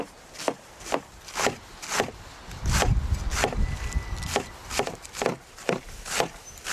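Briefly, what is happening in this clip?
Cleaver shredding iceberg lettuce on a wooden cutting board.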